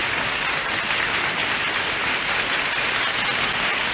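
Studio audience applauding, a steady even clatter of many hands.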